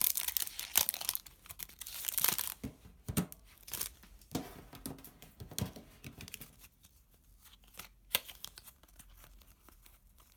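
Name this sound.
foil packet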